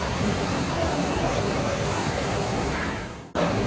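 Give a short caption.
Class 6 whitewater rapids of the Niagara River rushing, a loud, steady noise of water.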